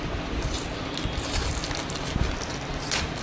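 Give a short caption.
Clear plastic wrapping crinkling and a cardboard parcel being handled as it is unwrapped.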